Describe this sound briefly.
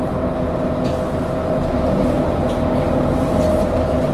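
Mercedes-Benz O530G Citaro articulated bus heard from inside on the move: its engine and drivetrain run with a steady whine over road rumble.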